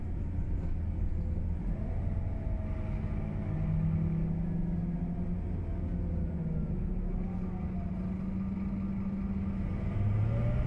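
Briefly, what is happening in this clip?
Scania K230UB city bus heard from inside the passenger saloon.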